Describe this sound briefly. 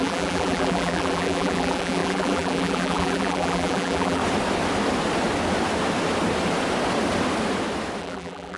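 Waterfall pouring down a rock chute into its plunge pool.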